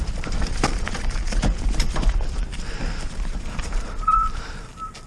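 Mountain bike rattling and knocking as it rides over a bumpy unpaved trail, with a steady low wind rumble on the microphone. The rattling and rumble ease about four and a half seconds in as the bike slows, and a short high squeal sounds near the end.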